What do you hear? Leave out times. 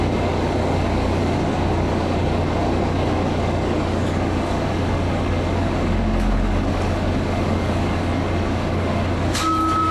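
Washington Metro 3000-series railcar running through a subway tunnel, heard from inside the car: a steady, loud rumble of wheels and running gear.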